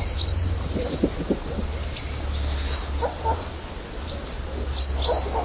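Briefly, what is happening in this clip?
Birds calling.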